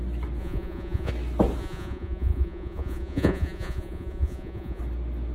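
Hands handling a large sheet of rolled pie dough on a floured granite countertop, lifting its edge to fold it. There is faint rubbing over a steady low hum, and two brief sharp handling sounds, about one and three seconds in.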